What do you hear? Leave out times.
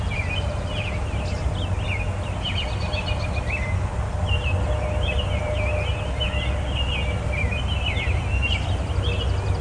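Outdoor ambience of many small birds chirping and calling in short, quick notes throughout, over a steady low rumble.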